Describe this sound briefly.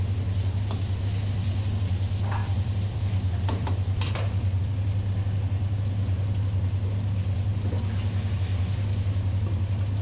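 Egg and rice sizzling in a wok as they are stir-fried, with a metal wok ladle scraping and clacking against the pan now and then. Underneath is a loud, steady low hum.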